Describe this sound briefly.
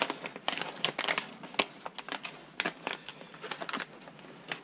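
Plastic packaging crinkling and crackling as hands open and handle it, in short irregular flurries with brief pauses.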